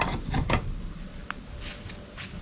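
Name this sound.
insects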